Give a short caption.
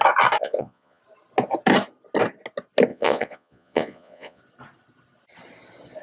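Miniature metal pot and its lid clinking and knocking as they are handled: the lid set on and the pot set down on a toy stove. Separate clatters and short scrapes come in bursts, with pauses between.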